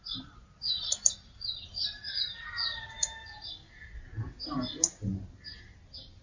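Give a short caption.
Small birds chirping in the background, short high chirps repeating throughout, with several sharp computer mouse clicks at irregular intervals.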